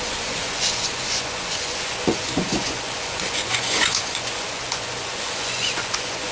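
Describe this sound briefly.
A few light knocks and taps of a wooden sand-casting flask frame and pattern board being handled and set down on a wooden bench, over a steady faint hiss.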